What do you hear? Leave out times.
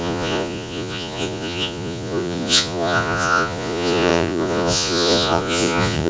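A person eating close to the microphone, biting and chewing pieces of a shrimp boil, with a few sharp wet clicks.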